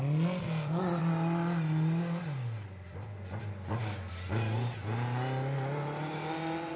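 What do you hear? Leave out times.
A racing car's engine on a dirt track, revving up and down as it goes around the circuit.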